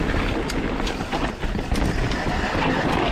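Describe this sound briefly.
YT Capra Core 3 MX mountain bike descending a rough trail: knobby tyres rolling over dirt and rock with a steady rumble, broken by irregular knocks and rattles from the bike.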